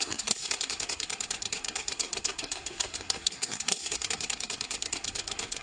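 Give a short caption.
Stuart Little Major hit-and-miss engine running: a fast, steady clatter of its valve gear and spinning flywheel.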